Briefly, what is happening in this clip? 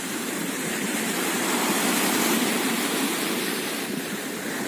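Small sea waves breaking and washing up onto a sandy beach.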